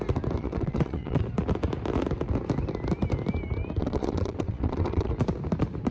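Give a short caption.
Large aerial fireworks display: a dense, unbroken barrage of shell bursts and crackling, many shots overlapping with no let-up.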